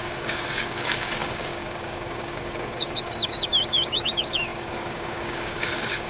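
A small bird singing a quick run of short, high, falling whistled notes for about two and a half seconds, over a quiet background with two brief bursts of hiss, one near the start and one near the end.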